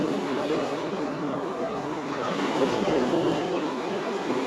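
Ocean surf washing onto the beach: a steady rush of breaking waves that swells a little about halfway through.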